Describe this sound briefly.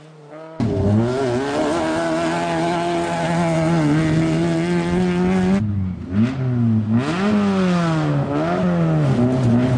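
Rally car engines at high revs on a gravel stage.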